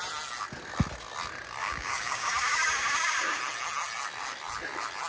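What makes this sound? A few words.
fishing reel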